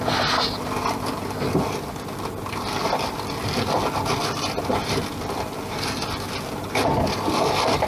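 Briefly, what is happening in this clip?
Plastic packing bag rustling and crinkling as it is handled and opened, with scrapes and light knocks of handling.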